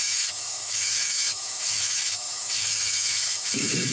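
High-speed rotary carving tool with a small cone-shaped bit grinding into wet fire agate at about 6,000–7,000 RPM, a steady high whine and hiss. The grinding dips briefly about once a second.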